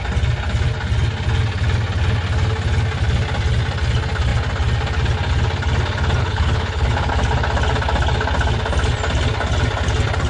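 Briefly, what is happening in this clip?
John Deere 5036D tractor's three-cylinder diesel engine running steadily while pulling a trolley loaded with sugarcane.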